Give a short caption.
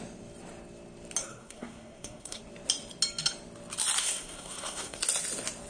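Metal spoon clinking and scraping against a plate while eating, in many short, irregular clicks, over a steady low hum.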